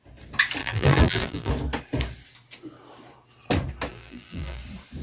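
Wooden cabinet and locker doors being opened and closed, with sharp knocks and clatter, loudest about half a second in and again near three and a half seconds in, and light rustling of stowed items between them.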